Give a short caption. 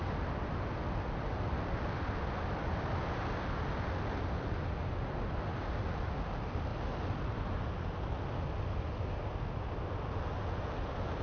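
RS-25 liquid-hydrogen rocket engine, developmental engine E0525, firing steadily in a hot-fire test: a loud, even rush of noise that holds without change.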